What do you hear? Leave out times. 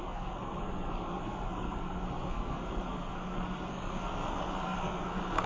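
Car driving on a rain-soaked freeway, heard from inside the cabin: a steady wash of tyre and road noise on wet pavement under a low engine hum.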